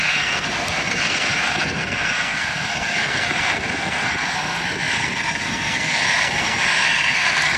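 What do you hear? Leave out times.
Airbus A320's jet engines running at taxi power as the airliner rolls past close by: a steady jet rush with a thin, even high tone, swelling and easing slowly as it turns.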